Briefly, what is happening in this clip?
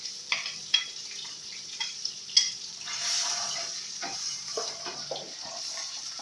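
Chopped onions frying in hot butter in a steel pan, stirred with a wooden spatula. A steady sizzling hiss runs under frequent light clicks and scrapes of the spatula on the pan, and it swells louder several times as the onions are turned.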